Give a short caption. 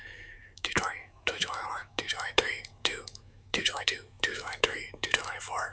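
A man whispering numbers in a steady count, one number after another.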